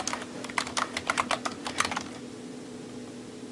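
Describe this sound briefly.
Typing on a computer keyboard.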